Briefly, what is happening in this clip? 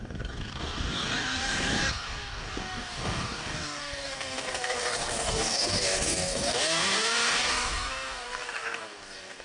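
RCMAX 90cc two-stroke petrol engine of a large-scale HPI Baja RC car.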